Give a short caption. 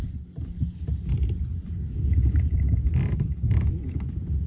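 Fishing reel being cranked and rod handled while a small smallmouth bass is played to the kayak, with clicks and knocks over a low rumble on the camera mic.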